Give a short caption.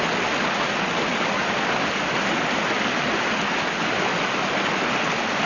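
Shallow, fast stream rushing over rocks: a steady, full wash of water.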